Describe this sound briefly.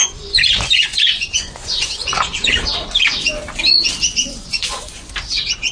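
Budgerigars chirping and chattering in many short calls throughout, with a few loud bursts of wing flapping.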